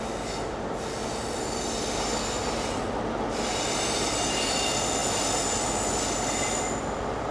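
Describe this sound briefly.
Steel train wheels squealing against the rails on curved track, over a steady rolling rumble. The squeal comes in several high-pitched spells.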